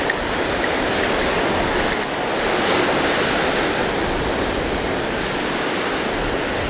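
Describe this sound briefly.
Surf breaking and washing steadily onto a sandy beach, with wind buffeting the microphone.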